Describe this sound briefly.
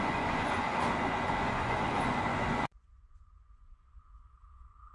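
A train running along the track, heard from the front of the train.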